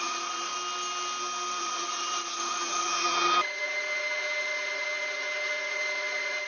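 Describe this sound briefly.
Felder K500S sliding table saw running, its blade whining steadily over a loud hiss as a thin board is pushed through the cut.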